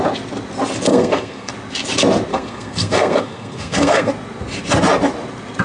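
Kitchen knife slicing vegetables and fruit on a plastic cutting board: a sharp knock of the blade on the board about once a second, with quieter scraping of the knife through the food between knocks.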